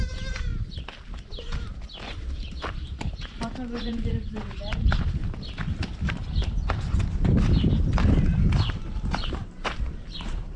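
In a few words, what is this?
goat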